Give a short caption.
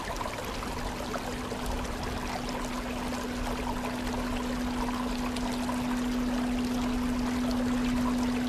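Steady rush of flowing water.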